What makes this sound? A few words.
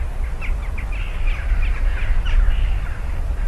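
bird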